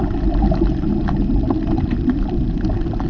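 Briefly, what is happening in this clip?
Underwater sound through a GoPro's waterproof housing.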